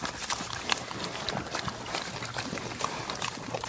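Several pigs eating feed pellets off the ground: a quiet, irregular run of crunches and smacking from their chewing.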